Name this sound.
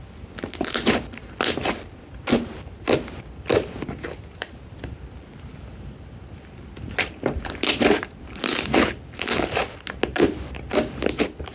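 slime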